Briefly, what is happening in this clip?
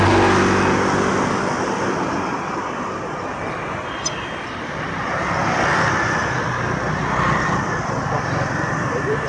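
Busy city street traffic: motorbike and car engines running past.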